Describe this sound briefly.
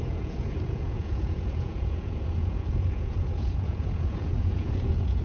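Tram running, heard from inside the car: a steady low rumble from the motors and the wheels on the rails.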